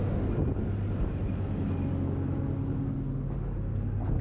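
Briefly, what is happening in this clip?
Diesel engine of a farm loader running steadily.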